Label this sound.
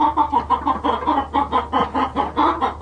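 chicken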